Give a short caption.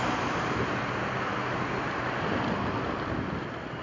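Road traffic: a steady rush of passing cars' tyres and engines.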